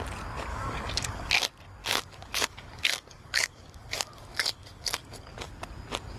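Crisp crunching of a raw green vegetable being bitten and chewed close to the microphone, sharp crunches coming about two a second from about one and a half seconds in.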